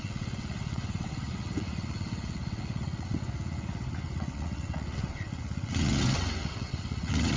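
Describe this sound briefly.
Small engine of a pulley-swapped MTD racing mower running as it drives.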